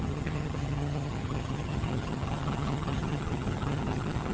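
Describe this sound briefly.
Farmtrac 6055 tractor's diesel engine running at low speed while the tractor is driven out.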